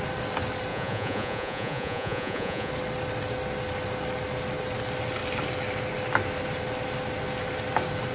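Canned mackerel, onions and vegetables sizzling steadily in oil in a non-stick frying pan, over a steady hum. A plastic spatula taps against the pan twice, a little after six seconds in and again about eight seconds in.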